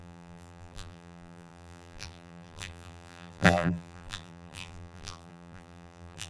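Close-miked chewing of chop-steak beef, with scattered sharp wet mouth clicks. About three and a half seconds in comes one short cough behind a hand over the mouth, the loudest sound.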